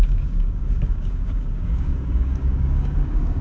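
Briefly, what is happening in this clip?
Inside a moving car: a steady low rumble of engine and road noise, the engine note shifting up and down with speed.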